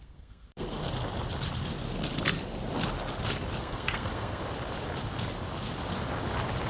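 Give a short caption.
Inline skate wheels rolling over smooth stone paving, heard close to the wheels: a loud, steady rumble with scattered clicks and wind on the microphone.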